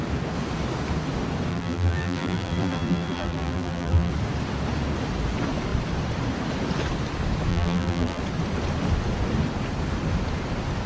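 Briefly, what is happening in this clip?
Sea surf washing against a rocky shore, with wind buffeting the microphone as a steady low rumble.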